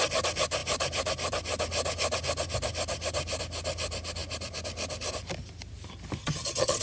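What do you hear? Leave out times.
Pencil shading on paper: rapid back-and-forth scratchy strokes.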